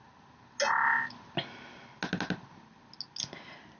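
Soft clicks from a computer's pointing device while files are selected and zipped: a quick run of four clicks about two seconds in and a couple more near the end. A brief short sound comes about a second in.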